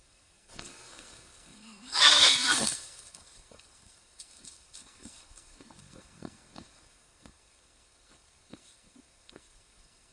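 Wild boar calling: a sudden sound about half a second in, then a loud, harsh call lasting about a second, followed by scattered short low grunts and small rustles in the leaf litter.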